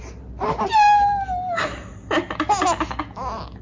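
A four-month-old baby laughing and squealing while being lifted up in the air: one long high squeal about a second in, then shorter bursts of laughter.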